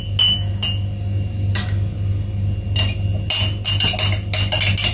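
A spoon clinking against a glass while cornflour is stirred into water, a few clinks ringing briefly. Scattered clinks, then a quick run of rapid clinks about three and a half seconds in.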